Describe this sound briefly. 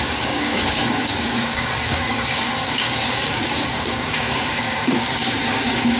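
Bathroom sink tap running steadily into the basin, with the water splashing.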